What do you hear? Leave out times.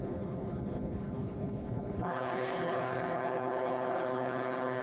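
Passenger ship KM Adithya's whistle, booming as the ship manoeuvres into harbour.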